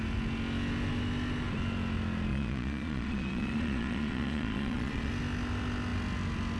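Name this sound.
motorcycle engine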